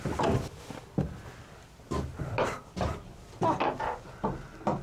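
Footsteps on the wooden stairs and board floor of a bird-watching tower: a series of uneven thuds and knocks, a little under two a second.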